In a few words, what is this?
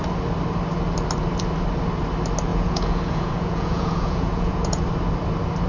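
computer mouse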